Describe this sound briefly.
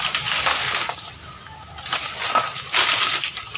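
A banana plant being cut down by hand.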